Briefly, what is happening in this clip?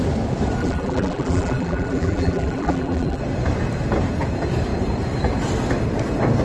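Diesel-hauled freight train rolling past at close range, with locomotive VL353 at its head: a steady heavy rumble, broken by scattered clicks of the wheels over the track.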